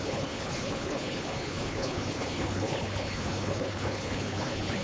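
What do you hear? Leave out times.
Engine-room din of a huge 14-cylinder inline two-stroke marine diesel running: a loud, steady mechanical clatter over a constant low hum and a steady higher drone.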